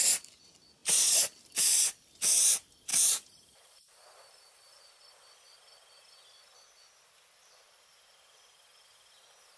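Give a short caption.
About seven short hissing sprays in quick succession. After a pause comes a long stretch of brisk scrubbing and scraping as lifted, bubbled paint is worked off an aluminium chainsaw crankcase, ending with a single low knock.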